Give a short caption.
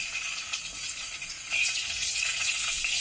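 Butter sizzling as it melts in hot oil in a pot, stirred with a wooden spatula.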